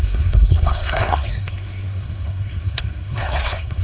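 Shallow water splashing and sloshing as someone wades and handles things in it. There are short bursts about a second in and again near the end, when a pot is set down in the water.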